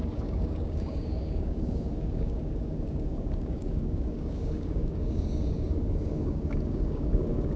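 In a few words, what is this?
wind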